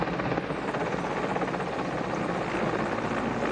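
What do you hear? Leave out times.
Firefighting helicopter's rotor blades chopping fast over its turbine, loud and steady.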